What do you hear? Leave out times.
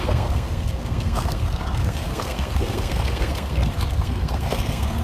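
Sea water washing and trickling over shoreline rocks, over a steady low rumble.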